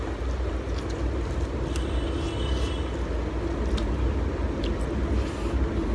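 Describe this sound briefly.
Eating prawn curry and rice by hand: wet chewing and squishing mouth and finger sounds, with scattered sharp clicks, over a steady low hum.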